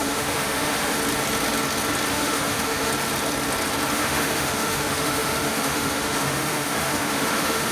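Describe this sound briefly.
Dazzini TCI 260 VH chain saw machine running steadily as its chain arm cuts into the rock, a constant whine over an even hiss.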